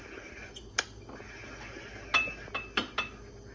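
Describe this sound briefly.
Ceramic ramekins knocking and clinking as puff pastry dough is pressed into one.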